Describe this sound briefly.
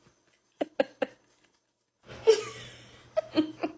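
A person laughing in short bursts of a few quick syllables at a time, with breathy swells in between.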